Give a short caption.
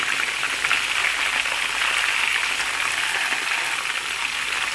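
Chicken wings deep-frying in hot oil in a pan: a steady crackling sizzle.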